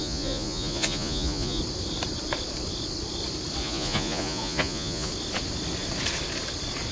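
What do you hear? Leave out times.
A steady, high-pitched chorus of insects.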